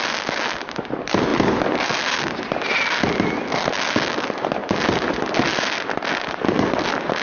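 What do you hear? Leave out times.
Fireworks display: aerial shells bursting in rapid, overlapping bangs and crackles that never let up.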